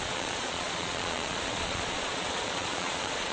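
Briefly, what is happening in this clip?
Heavy rain pouring steadily: a dense, even hiss with no let-up.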